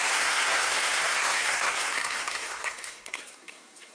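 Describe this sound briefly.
Studio audience applauding.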